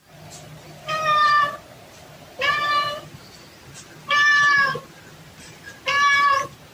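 Domestic cat meowing four times, each meow about half a second long with a short pause between.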